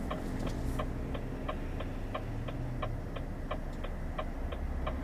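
Lorry's turn-signal indicator ticking steadily inside the cab, about three ticks a second, over the low hum of the idling diesel engine as the truck waits at a roundabout junction.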